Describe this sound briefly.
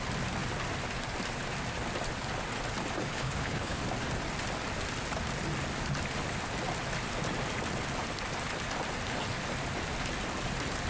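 Steady rain falling on an attic roof skylight: a constant hiss of rain with individual drops ticking on the glass, and a low rumble of distant thunder now and then.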